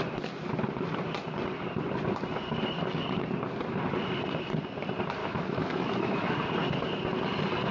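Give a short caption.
Many consumer fireworks going off at once across a city: a dense, unbroken crackle of bangs, some near and some far.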